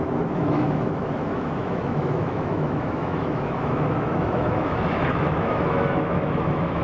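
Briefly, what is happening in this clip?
Jet engines of a Boeing 757 airliner on the runway.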